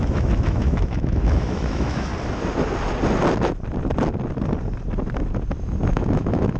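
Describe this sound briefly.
Loud wind buffeting the camera microphone during a parachute canopy descent.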